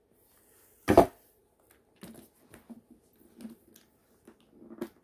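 A sharp click about a second in as the leather strap's metal clip is hooked onto the ring of a polycarbonate cross-body clutch bag, followed by light clicks and rustling as the bag is handled.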